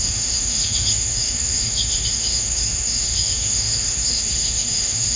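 A steady, high-pitched insect chorus, with a few short bird chirps about one and a half seconds in and a low rumble underneath.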